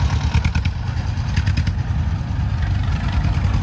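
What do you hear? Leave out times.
Vintage tractor engine running steadily with a low, pulsing rumble and a few light clicks.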